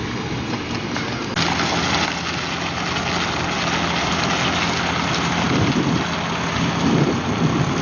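Ford F-150 pickup towing a boat on a trailer drives off past the camera: a steady engine hum and tyre noise, growing louder near the end as the truck and trailer come close.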